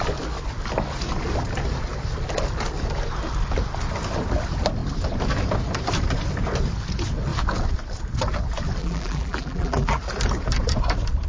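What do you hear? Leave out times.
Wind on the microphone and water lapping against the hull of a small fibreglass skiff, with scattered knocks and clicks of a landed fish being unhooked with pliers and handled on the deck.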